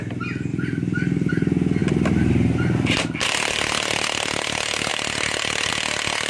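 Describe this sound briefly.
Power impact wrench tightening the front axle nut.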